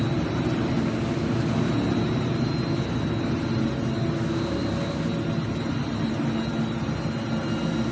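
Plastic recycling extrusion line running: a steady machine drone with a low hum and a faint high whine.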